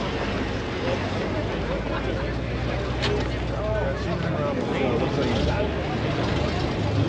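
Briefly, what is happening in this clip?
Indistinct voices of people chatting in the background over a low steady rumble.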